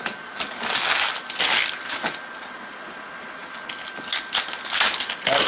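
Panini Prizm trading cards handled and laid down on a table: a few short rustling swishes and light card slaps, in two bursts.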